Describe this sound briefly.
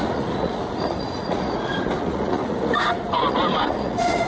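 Covered hopper freight cars rolling slowly past on the rails: a steady rumble of wheels with scattered clicks and knocks.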